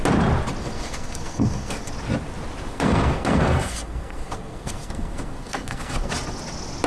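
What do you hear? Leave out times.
Claw hammer driving headed face nails into charred Japanese cypress (yakisugi) siding boards, a series of irregular sharp knocks with a few heavier blows. The nails are being set to tighten boards that have loosened and opened at the miters over the years.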